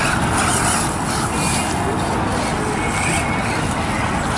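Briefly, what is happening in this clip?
Traxxas Rustler electric RC truck driving over grass and dirt, its motor whining faintly over the noise of its tyres.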